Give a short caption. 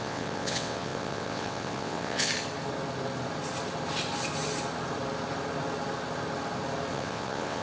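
Aerosol spray paint can hissing in bursts.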